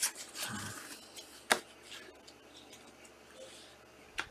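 Trading cards being handled: soft rustling and sliding with a few sharp clicks, one a little under two seconds in and another near the end.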